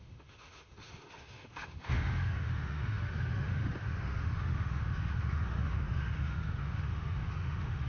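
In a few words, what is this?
motorcycle engine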